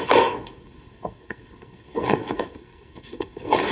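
Cardboard box being handled: a sharp knock about a third of a second in, then softer scrapes and rustles of cardboard against hands.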